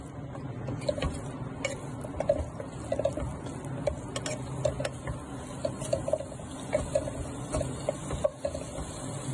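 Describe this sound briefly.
Wooden spatula stirring chicken strips around a pot, with irregular scrapes and taps against the pan over a steady sizzle.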